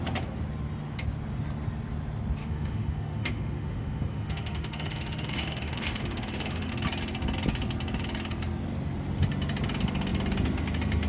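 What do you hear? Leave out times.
Boat trailer's hand winch being cranked.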